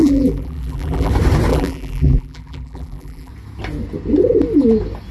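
Racing pigeon cooing, two bubbling phrases that rise and fall in pitch: one at the start and another about four seconds in. Between them come a brief swell of rustling noise and a short dull thump.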